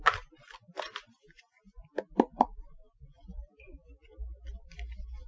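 Oracle cards being handled and drawn from the deck: a few soft, sharp card clicks and snaps, the last three close together, then a faint low rumble of handling near the end.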